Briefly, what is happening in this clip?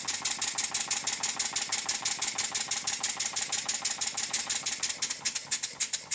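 Stuart Models beam engine running on compressed air.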